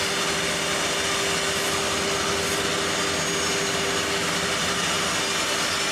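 Four-head CNC mortising machine running, its spindles cutting mortise slots into curved wooden parts: a steady mechanical noise with a constant hum.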